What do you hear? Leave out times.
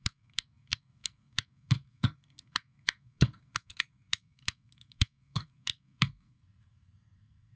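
Knockoff Lego plastic bricks being snapped and pressed together by hand: quick runs of sharp plastic clicks.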